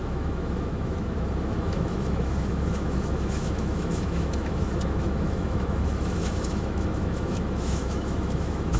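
Steady low rumble of a car heard from inside the cabin, with light rustling and clicks as the sun visor is pulled down and the phone is handled. A single sharp knock comes near the end.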